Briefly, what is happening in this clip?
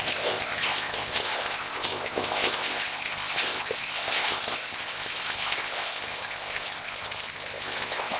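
Small waves lapping and trickling over stones in shallow water at the shore's edge: a steady wash with irregular splashy surges.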